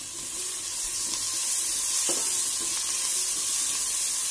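Sliced onions, mint and coriander sizzling as they sauté in hot oil in a large metal pot, stirred with a metal spatula. The sizzle swells a little in the first second, with one clink of metal near the middle.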